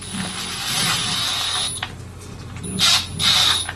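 A screwdriver driving a small screw into an RC truck's driveshaft drive cup, in two spells of metal-on-metal turning: one of almost two seconds, then a shorter one near the end.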